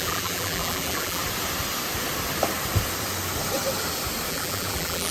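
Waterfall pouring into a rock pool: a steady rush of falling water. Two brief sharp sounds come about two and a half seconds in.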